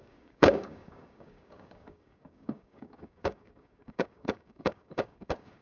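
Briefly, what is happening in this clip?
Sharp knocks and clacks of pine beehive super boards being handled and fastened on a workbench, a few much louder than the rest.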